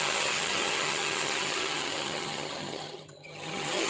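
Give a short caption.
Belt grinder's electric motor driven by an Invertek Optidrive variable-frequency drive. It spins up with a rising whine and runs steadily.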